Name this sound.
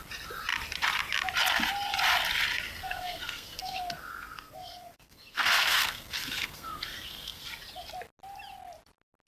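bird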